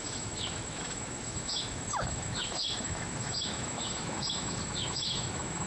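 A Newfoundland puppy gives one short, falling yelp about two seconds in. Faint high chirps repeat roughly once a second throughout.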